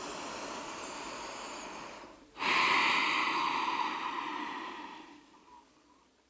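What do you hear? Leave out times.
A woman breathing deeply and audibly while holding a seated forward fold.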